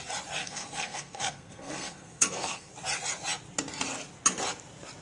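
A metal spatula stirring and scraping scrambling eggs in a nonstick kadhai, the eggs sizzling in hot oil. The strokes come in quick, uneven scrapes, with a few sharp clicks where the spatula knocks the pan.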